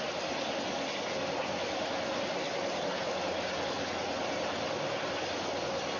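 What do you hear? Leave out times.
Passenger train running, heard through an open carriage window: a steady noise of the carriage and its wheels on the track mixed with rushing air.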